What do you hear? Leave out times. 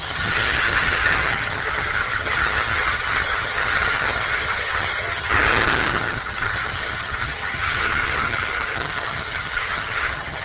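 Steady scraping hiss of the filmer's own skis or board sliding over hard-packed, icy snow on a downhill run.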